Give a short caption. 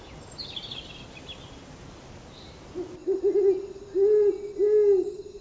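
An owl hooting.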